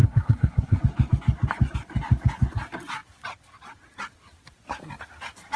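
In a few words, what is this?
ATV engine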